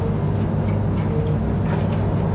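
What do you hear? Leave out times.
Diesel engine of an amphibious excavator running steadily under working load, with scattered metallic knocks and clanks from the machine at work.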